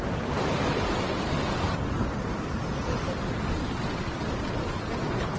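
Sea swell washing and foaming against the rocks in a steady surf, with wind buffeting the microphone.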